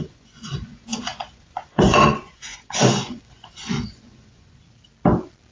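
Wooden blocks and a crossbar being set down and fitted together on a wooden workbench: a string of light wood-on-wood knocks and scrapes. The loudest comes about one and a half seconds in, and a last sharp knock comes near the end.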